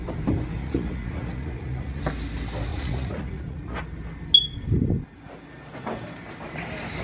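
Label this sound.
footsteps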